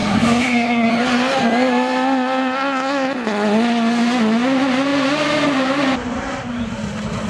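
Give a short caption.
Rally car engines accelerating hard, one car after another, with the revs climbing and dropping again and again through gear changes.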